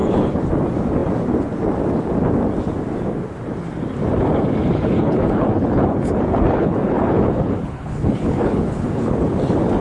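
Wind buffeting the microphone: a dense, low rumbling noise that swells and dips in gusts, with a couple of brief lulls.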